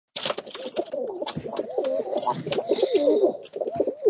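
Bird calls with a quickly wavering pitch, starting suddenly about a third of a second in and running on without a break, with clicks and hiss mixed in.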